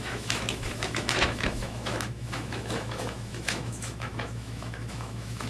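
Irregular light rustles and clicks of paper sheets being shuffled and handled on a table, over a steady low hum.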